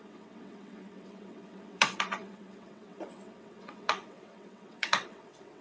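Plastic training chopsticks tapping and clicking against a plastic plate as a toddler picks at her food: a few light, sharp taps, a pair about two seconds in, single ones near three and four seconds, and another pair about five seconds in. A steady low hum runs underneath.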